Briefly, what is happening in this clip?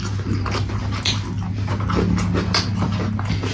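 Close-up eating sounds: wet chewing, lip smacks and small bites, in many short irregular clicks over a steady low hum.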